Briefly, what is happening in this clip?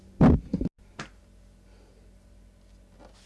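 A steady low electrical hum.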